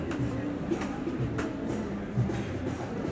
Groentenmarkt, Gent, Belgium - The pleasant Ghent city on a sunny sunday afternoon
On a very sunny sunday, during a smooth autumn, its a good day to take a walk on the pleasant city of Gent (Gent in dutch, Gand in french, Ghent in english). Its a dutch speaking city. In this recording : tramways driving on a curve, very very very much tourists, street singers, ice cream, white wine, oysters, cuberdon (belgian sweets). Nothing else than a sweet sunday afternoon enjoying the sun and nothing else matters. Walking through Korenmarkt, Groentenmarkt, Pensmarkt, Graslei.
15 October 2017, 15:23